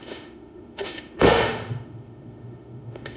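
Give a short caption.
Partly filled plastic water bottle flipped onto a wooden tabletop.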